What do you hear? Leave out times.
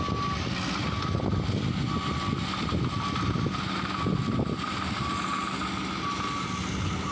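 Heavy diesel earthmoving machine trimming coal in a ship's hold, its engine running hard under load with surges in revs.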